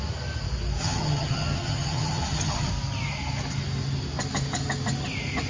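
Outdoor ambience with a steady low rumble and birds calling: a quick run of sharp chirps about four seconds in and two short falling calls.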